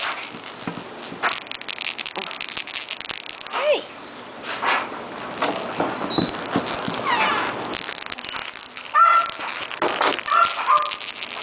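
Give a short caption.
Scattered clicks and rustles of a cat toy being handled and batted about on a fabric blanket.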